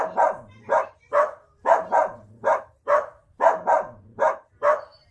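A dog barking over and over, short sharp barks about two a second, some coming in quick pairs.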